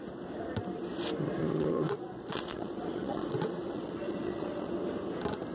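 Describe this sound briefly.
Handling noise of a phone held in the hand: fingers and palm rubbing over the microphone, with a few sharp knocks.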